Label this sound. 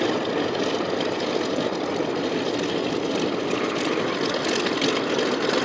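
aircraft engine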